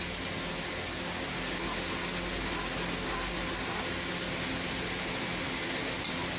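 Chopped onions sizzling in hot oil in a pan as they are added and stirred, with a metal ladle clinking sharply against the pan a few times.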